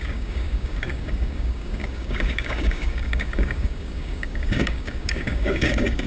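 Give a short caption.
A hooked catfish splashing and thrashing at the surface beside a plastic kayak as it is played toward a landing net, in repeated short bursts, with a few knocks of tackle and net against the hull. A steady low rumble runs underneath.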